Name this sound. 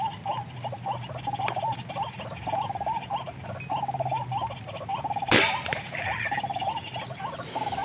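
gunshot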